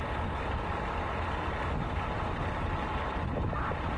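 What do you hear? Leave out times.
Car engines running and idling as a line of traffic wades slowly through deep street floodwater, a steady low rumble.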